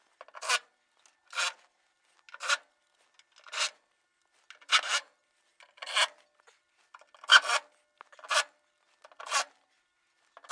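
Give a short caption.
Silicone sealant being worked onto a furnace collector box to form a new gasket.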